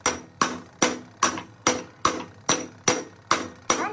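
Steady, rhythmic hammer blows on a steel bar resting on a pad, about ten strikes at roughly two and a half a second, each with a short metallic ring. They drive a part down onto the splined drive shaft of a Doosan DX140W excavator's hydraulic pump during reassembly.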